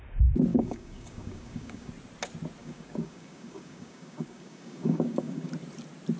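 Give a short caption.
Kayak paddling: irregular paddle strokes in the water.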